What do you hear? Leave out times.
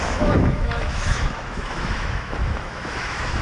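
Wind rushing over a helmet-mounted action camera's microphone while skating, with the hiss and scrape of skate blades on the ice.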